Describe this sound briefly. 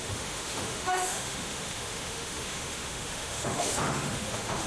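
A steady low rumble of background noise, with a few short thuds and scuffs from bare feet and bodies moving on the ring canvas during clinch work.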